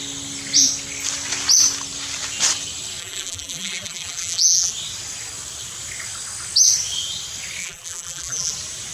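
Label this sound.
bird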